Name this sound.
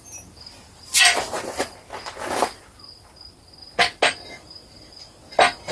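hand tools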